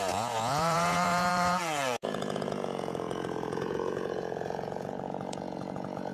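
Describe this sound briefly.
Two-stroke chainsaw cutting into a wooden stump.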